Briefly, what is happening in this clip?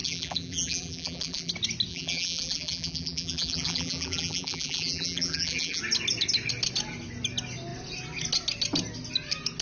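Male Fischer's lovebird singing long, rapid runs of high, sharp chirps, the crackling 'konslet' chatter of a male in breeding condition.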